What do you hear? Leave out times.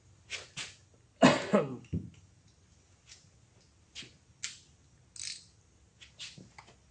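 Scattered clicks and knocks of metal engine parts and tools being handled during assembly.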